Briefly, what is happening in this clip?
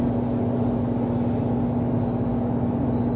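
Steady low machine hum with one strong, even humming tone, unchanging throughout.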